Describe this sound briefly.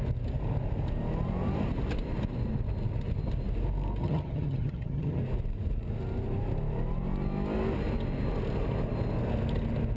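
Subaru Legacy B4's flat-four boxer engine driven hard.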